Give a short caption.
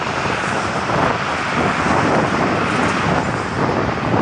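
Twin-engine jet airliner passing low on landing approach.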